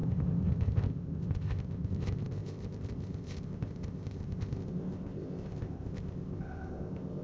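Chevrolet Beat's engine pulling hard under throttle, heard from inside the cabin, with the tyres running on a wet track; its steady note drops away about six seconds in. Scattered clicks sound over the drone.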